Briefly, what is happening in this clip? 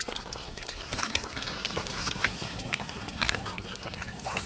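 Shallow muddy water sloshing and splashing irregularly as hands work through it, with many small scattered splashes.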